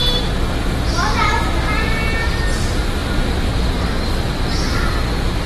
龍生公園, Da'an District - Birds and the Park
In the park, children, Bird calls, Very hot weather